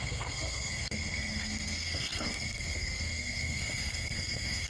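Night insects keeping up a steady high-pitched chirring in several tones over a low hum. A sharp click about halfway through, and a smaller one near the end.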